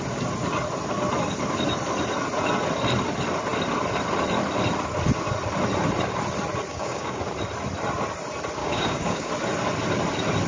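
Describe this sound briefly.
Steam roller approaching along a road, its engine chuffing in a regular beat with a hiss of steam, growing louder as it nears.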